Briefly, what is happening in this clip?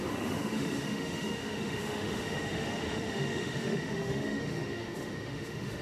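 Aeroexpress ESh2 (Stadler KISS) double-deck electric train arriving at a platform, rolling past and slowing to a stop.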